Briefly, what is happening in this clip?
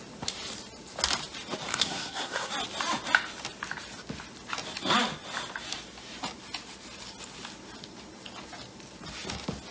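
A cleaning cloth rubbing and wiping the plastic back and stand of a computer monitor.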